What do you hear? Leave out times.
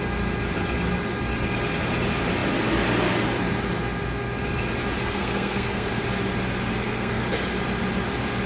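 Steady machine hum with a constant whine of several tones, from the Omax waterjet's pump running.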